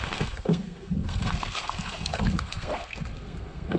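Small rainbow trout splashing and thrashing at the surface beside a kayak as it is played in and scooped into a landing net, with water sloshing. There are a few sharp knocks about half a second in and near the end.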